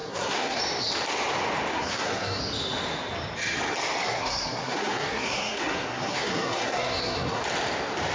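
Squash rally: the ball is struck by rackets and cracks off the walls and glass in a string of sharp impacts, while rubber-soled shoes squeak in short high chirps on the wooden court floor.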